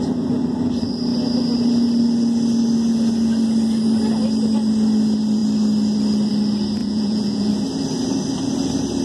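Passenger train running, heard from inside the carriage: a steady rumble of rolling noise with a droning hum that sinks slowly in pitch and stops about seven and a half seconds in, and a faint high whine above it.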